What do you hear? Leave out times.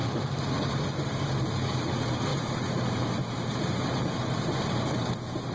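Rain hitting a moving car, heard from inside the cabin as a steady hiss, with the car's low running hum of engine and wet road underneath.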